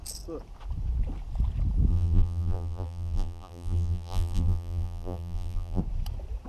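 Wind buffeting the microphone in uneven gusts, a low rumble that swells and fades, with a few short words and small clicks over it.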